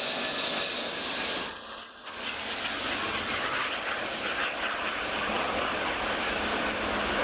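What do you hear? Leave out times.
Antonov An-225 Mriya's six turbofan engines running at take-off power as the aircraft lifts off and climbs away: a loud, steady jet noise.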